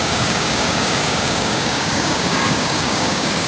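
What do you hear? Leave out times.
Waterfall and stream water rushing over rocks, a steady, even noise.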